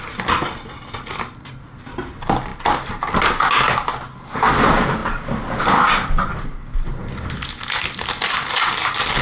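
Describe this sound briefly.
Hockey card pack wrappers being torn open and crinkled, with cards being slid and shuffled in hand, in irregular bursts of rustling with short pauses.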